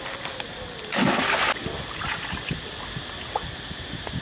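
Macaques swimming and splashing in a pool of water, with one loud splash about a second in that lasts about half a second, over a faint steady high-pitched hum.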